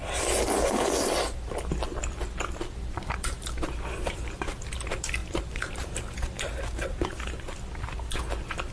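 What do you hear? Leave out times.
Close-miked eating of malatang.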